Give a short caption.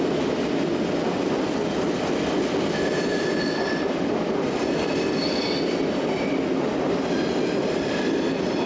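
Passenger train of SBB coaches behind an Re 460 electric locomotive rolling out over station points, with a steady low rumble.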